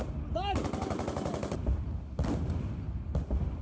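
Bursts of rapid automatic gunfire, many shots a second, in two long runs, recorded on a phone with a harsh, crackling sound. A short pitched sound rises and falls about half a second in.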